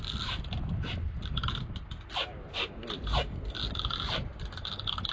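Irregular scraping and rubbing, many short strokes, over a steady low rumble.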